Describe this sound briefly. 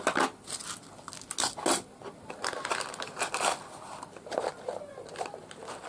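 Hands rummaging through a clear plastic storage box of paper and plastic craft embellishments: steady crinkling and rustling.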